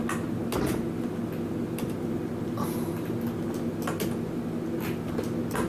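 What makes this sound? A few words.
computer keyboard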